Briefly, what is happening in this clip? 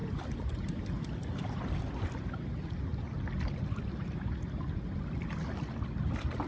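Shallow river water splashing and trickling around wading legs, with a steady low rumble underneath and scattered small sharp splashes.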